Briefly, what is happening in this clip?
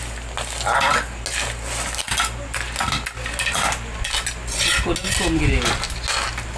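A metal utensil scraping and clattering against a wok as cooked crabs are pushed out onto a ceramic plate, their hard shells knocking against the plate and each other in irregular clicks and scrapes.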